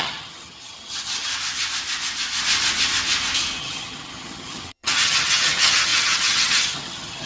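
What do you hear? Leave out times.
Hand sanding.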